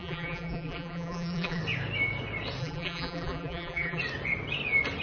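Small birds chirping, short high chirps and quick pitch slides coming every half second or so, over a low steady hum.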